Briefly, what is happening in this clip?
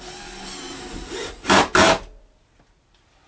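Cordless drill-driver running inside a wall cabinet, driving a screw into its back panel.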